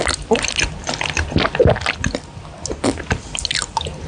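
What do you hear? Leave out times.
Close-miked wet chewing and mouth clicks of someone eating spicy flat rice noodles in broth (seblak kwetiau).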